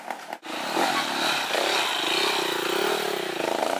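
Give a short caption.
Off-road motorcycle engines revving up and down as the bikes are ridden slowly over rough, muddy ground. The sound comes in short stretches joined by abrupt cuts.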